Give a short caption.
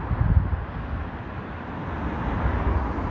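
Steady outdoor traffic noise with wind rumbling on the microphone.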